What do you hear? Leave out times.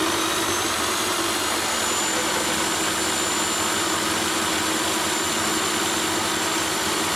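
Myford ML7 lathe running an end mill that mills a steel bar as it is fed past the cutter.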